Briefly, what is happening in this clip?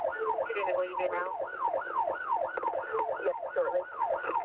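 Police car siren: a slow wail that falls and rises again.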